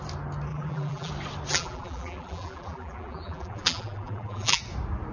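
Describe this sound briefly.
Hands-on bicycle cable work at the handlebars: scattered sharp clicks and snaps of brake and shifter cables, housing and hand tools being handled.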